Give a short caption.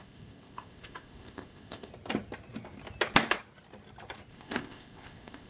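Plastic dash panel of a Yamaha FJR1300 being pried down off its hooked retaining clips: irregular clicks, knocks and snaps of the plastic.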